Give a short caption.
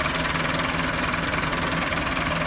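Massey Ferguson 375 tractor's four-cylinder diesel engine running under heavy load as the tractor is driven to work its way out of a muddy ditch.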